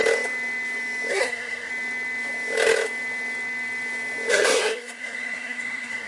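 Bench drill press motor running with a steady hum and whine, while a step drill cuts into a thin aluminium bulkhead to enlarge a small hole, biting in four short bursts, the last one the longest.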